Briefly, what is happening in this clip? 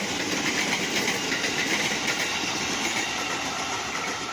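Ex-JR East 205 series electric commuter train passing.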